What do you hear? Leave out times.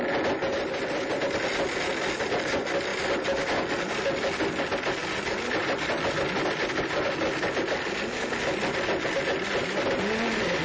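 A blender motor running at full power with three rubber hockey pucks grinding and clattering in the jar: a loud, continuous noise with rapid knocks.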